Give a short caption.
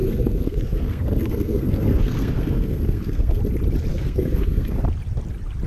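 Kayak paddle blades dipping and splashing in river water on alternating strokes, over a steady low rush of moving water.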